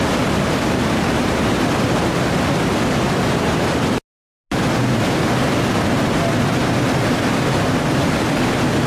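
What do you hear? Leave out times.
Trümmelbach Falls, a glacier-fed waterfall pounding through a narrow rock gorge: a loud, steady rush of falling water.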